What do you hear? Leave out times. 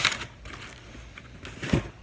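Tissue paper and packaging rustling and crinkling as they are handled.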